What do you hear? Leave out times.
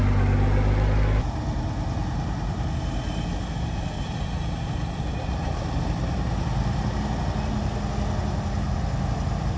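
Heavy diesel earthmoving machinery running.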